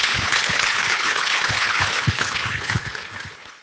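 A small audience applauding, steady at first and dying away near the end.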